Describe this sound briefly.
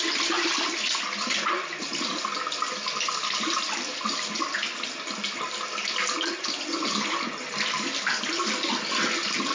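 Bathroom sink tap running, with hands being washed under the stream.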